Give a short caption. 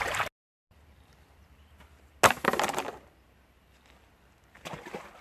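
Gravel rattling and water sloshing as a mesh classifier sieve of freshly dug pay dirt is shaken and washed in a tub of water.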